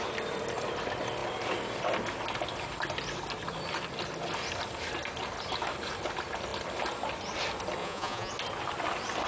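Two Belgian Malinois eating dry kibble from a plastic bowl: irregular crunching and clicking of teeth on the kibble and the bowl.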